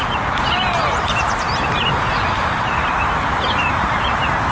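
Small birds chirping here and there over a steady low rumble of wind on the microphone.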